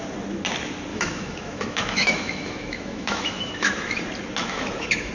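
Badminton rally: a racket strikes a shuttlecock in sharp, crisp hits roughly every half second to a second, with a few short high squeaks from court shoes on the mat.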